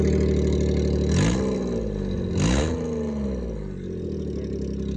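Maruti 800's small three-cylinder petrol engine idling through a modified, louder exhaust, with two quick throttle blips about a second and a half apart. Each rev rises and falls quickly before the engine settles back to idle.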